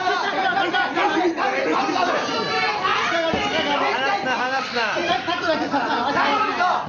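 Several men shouting over one another: cornermen calling instructions to grappling fighters, mixed with crowd chatter in a hall, with a couple of short low thumps about halfway through and near the end.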